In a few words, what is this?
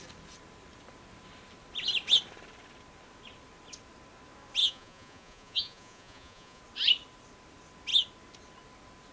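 songbird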